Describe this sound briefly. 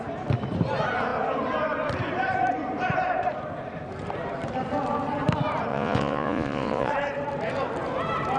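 Footballers' voices calling across an indoor pitch, with the sharp thuds of a football being kicked and bouncing now and then.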